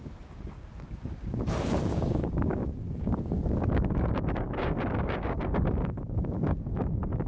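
Wind buffeting the microphone, a heavy low rumble with irregular crackles that grow denser from about two and a half seconds in. A short hiss sounds a little over one and a half seconds in.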